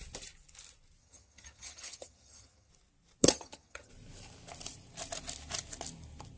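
Close handling noises: rustling and crinkling, like plastic being handled, broken by scattered clicks. There is one sharp knock about three seconds in, the loudest sound, and denser crackling follows it.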